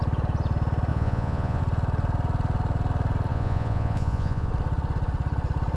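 Small scooter engine running steadily at low road speed, with an even, rapid pulsing exhaust note.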